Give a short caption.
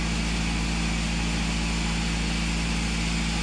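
Sawmill machinery running in a steady drone, the engine or motor holding an even pitch and level with no let-up or change.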